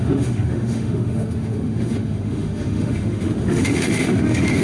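Cabin of a moving MAZ-203 on the road: a steady low running hum with road noise, swelling into a louder rush of noise from about four seconds in.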